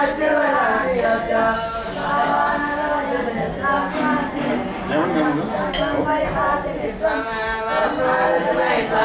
Pashupatinath, Kathmandu, Népal - Chant de femmes